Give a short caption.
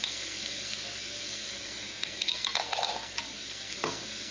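Kale, peppers and mushrooms sizzling steadily in a stainless steel sauté pan on low heat.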